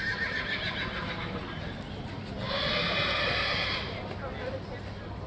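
A horse whinnying, the loudest call about two and a half seconds in and lasting about a second and a half.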